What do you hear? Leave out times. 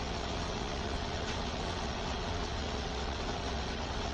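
Steady low electrical or motor hum with an even hiss over it, unchanging: constant room background noise with no distinct events.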